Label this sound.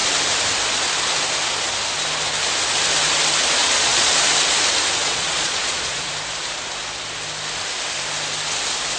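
rain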